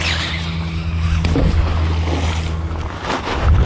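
A steady low motor hum that stops about three seconds in, with a couple of sharp clicks about halfway through.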